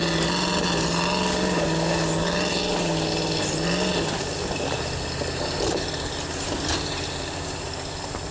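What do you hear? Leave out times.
1973 Range Rover's V8 engine pulling under load as the 4x4 climbs a steep, muddy track.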